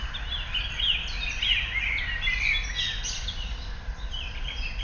Königsheide, Berlin - forest ambience at the pond
8:00 bells, frog, crows and others